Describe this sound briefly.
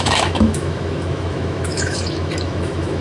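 Juice poured from a bottle into a glass.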